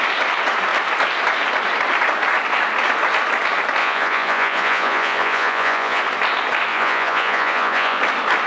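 Audience applauding steadily, a dense, even clapping that starts suddenly and holds at the same level throughout.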